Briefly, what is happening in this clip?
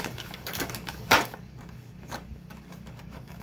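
Aluminium foil lid of a takeout pan crinkling and crackling as it is worked loose and pulled off the pan, in irregular crackles and snaps.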